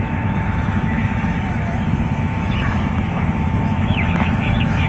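Open-air field ambience: a steady low rumble with a faint steady hum, and a quick run of bird chirps about four seconds in.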